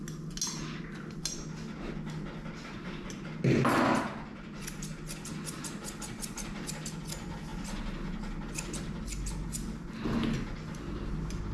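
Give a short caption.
Grooming scissors snipping through a Maltese's coat while the tail is trimmed.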